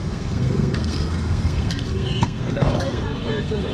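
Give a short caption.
A metal spoon stirring and scraping fried rice in a steel pot, with scattered sharp clinks against the pot, over a steady street rumble.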